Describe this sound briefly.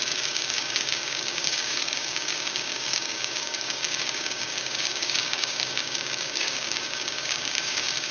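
Stick-welding arc from a 1/8-inch 7014 electrode at 90 amps on a Forney Easy Weld 100 ST welder.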